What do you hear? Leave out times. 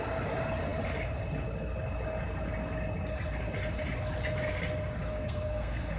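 Inside a moving KLIA electric airport train.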